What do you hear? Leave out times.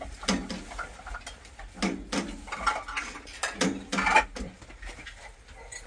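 Dishes and utensils clinking and knocking in an irregular run of short taps and clicks, with a few louder knocks.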